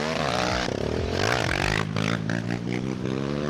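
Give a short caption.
Kawasaki KLX 150's single-cylinder four-stroke engine revving hard under acceleration, its pitch rising and falling through the gears.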